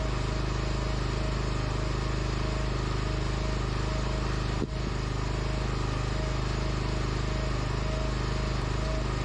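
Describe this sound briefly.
Gas engine of a log splitter being started: a few short bursts.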